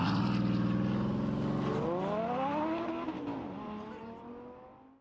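Bugatti Veyron's quad-turbocharged W16 engine running. Its pitch rises from about two seconds in and drops back, then the sound fades and cuts off near the end.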